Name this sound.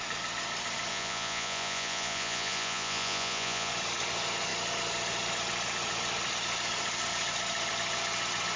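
car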